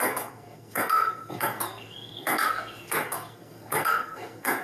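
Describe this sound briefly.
Table-tennis rally.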